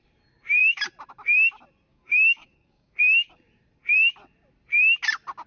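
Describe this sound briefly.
Grey francolin calling.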